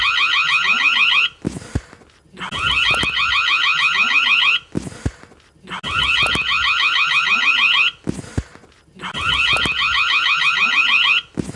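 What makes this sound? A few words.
doorbell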